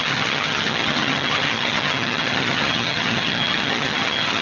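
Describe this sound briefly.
Reversing alarm of a Mitsubishi Fuso truck beeping in a long train of short, high beeps as the loaded truck backs down a slope where it has lost grip on the wet road. Under it, the truck's engine runs and steady rain hisses.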